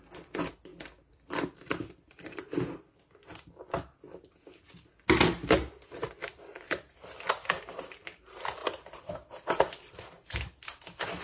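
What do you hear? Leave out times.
Scissors cutting and slitting the packing tape on a cardboard box, with tape tearing and cardboard scraping and flapping in irregular bursts.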